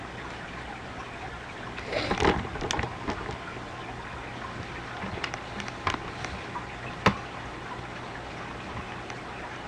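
Steady hiss and low electrical hum from a desktop recording microphone, with a short rustle about two seconds in and a few sharp computer mouse clicks scattered through, the loudest near the middle.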